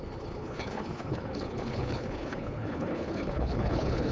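Off-road 4x4's engine running, with scattered knocks and rattles. The engine gets louder about three and a half seconds in.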